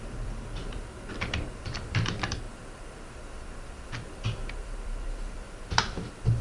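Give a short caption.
Computer keyboard keystrokes: scattered single taps and short runs of clicks.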